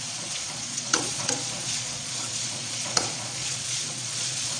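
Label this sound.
frying food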